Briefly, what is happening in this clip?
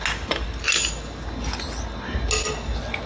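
Thin white tiles clinking, clicking and snapping as they are pried off a slab of old mortar backing by hand. A run of sharp chinks goes on throughout.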